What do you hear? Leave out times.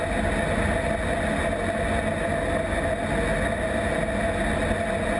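F-16 fighter jet in flight, heard from inside the closed cockpit: the jet engine and air rushing over the canopy blend into a steady, even roar with a constant hum-like tone running through it.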